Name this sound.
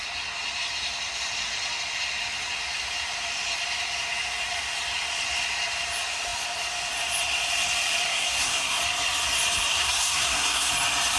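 steam train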